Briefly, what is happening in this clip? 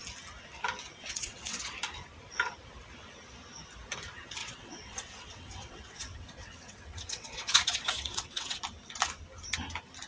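Small plastic packets crinkling and being torn open by hand.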